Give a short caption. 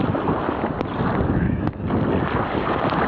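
Gale-force wind buffeting the microphone of a waterproof camera, mixed with splashing sea water around a sea kayak. The noise is a heavy, uneven rumble that swells and eases, with a few scattered sharp clicks.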